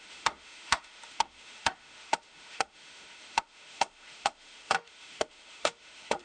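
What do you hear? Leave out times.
An axe chopping into a split log to hew it flat.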